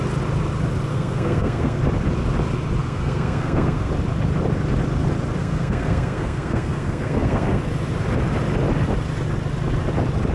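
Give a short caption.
Small motor scooter riding in city traffic: its engine running steadily, mixed with road and surrounding traffic noise.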